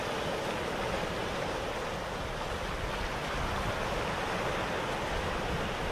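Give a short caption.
Steady rushing noise like ocean surf, swelling slightly now and then.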